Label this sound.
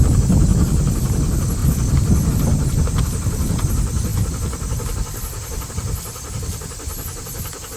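horse hooves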